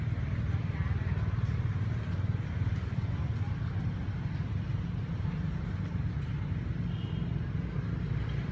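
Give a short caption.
Steady low outdoor rumble.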